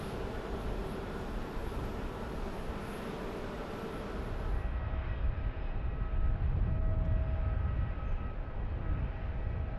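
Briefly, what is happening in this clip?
Boeing 787-8 turbofan engines at takeoff thrust, a steady jet roar as the airliner lifts off and climbs away.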